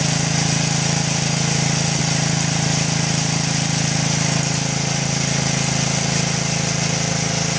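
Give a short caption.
Lawn mower engine running steadily, driving the blade of a homemade band sawmill as the saw head cuts along a log.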